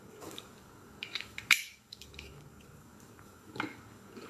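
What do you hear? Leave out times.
Handling noise from a Porst Reflex ZR 360 Super 8 camera.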